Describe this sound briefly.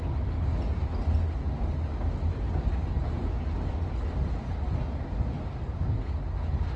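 Cable-pulled rail people mover running along its guideway: a steady low rumble.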